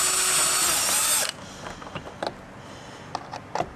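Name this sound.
cordless drill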